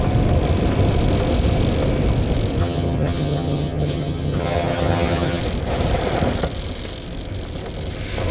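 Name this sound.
road noise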